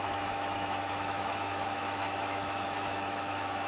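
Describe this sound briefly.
Refrigeration vacuum pump running with a steady hum while evacuating a fridge's R134a sealed system through the manifold gauges.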